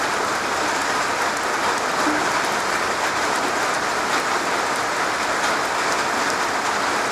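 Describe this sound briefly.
Steady rain falling on a garage roof: a dense, even patter of drops at a constant level.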